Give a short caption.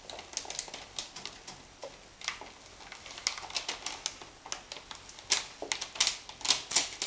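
Laminating film and backing paper crackling and rustling as they are peeled and handled on a hand-cranked cold roll laminator.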